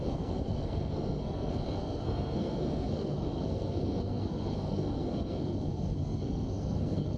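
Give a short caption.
Steady, loud wind rush buffeting the microphone of a camera on a moving road bike.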